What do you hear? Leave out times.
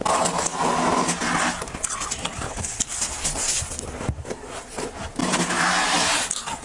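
Freezer frost and soft ice being scraped up and crunched close to the microphone: a continuous run of crunching and scraping.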